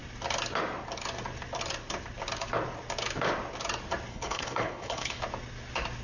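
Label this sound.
ratchet wrench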